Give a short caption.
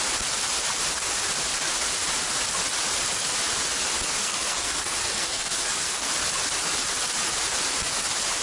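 Steady forest rain: an even, unbroken hiss, brightest in the high range, with no single drops, thunder or other sounds standing out.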